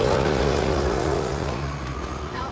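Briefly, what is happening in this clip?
Road traffic: cars passing close by, each swelling in and fading away.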